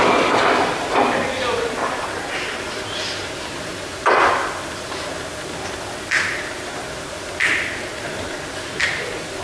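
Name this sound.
snapping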